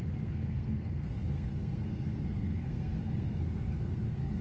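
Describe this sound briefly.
Steady low rumble of a Boeing 777-300ER's GE90-115B engines and the airflow, heard inside the cabin during the climb after takeoff, with a faint steady tone over it.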